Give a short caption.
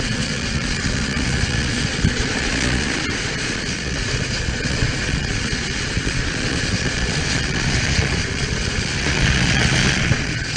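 Jet ski engine running under way, with water spray and wind rushing over the camera's microphone.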